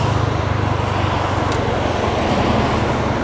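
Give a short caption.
Motor scooter riding at town speed, heard from the handlebar camera: a steady low engine hum under road and wind noise.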